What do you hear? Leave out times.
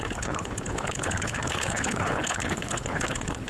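Wind buffeting the microphone of a camera moving along a rough, patched road, mixed with the rumble and rattle of tyres on the broken asphalt.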